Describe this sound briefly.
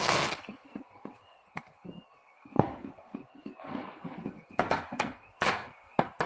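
Fireworks going off.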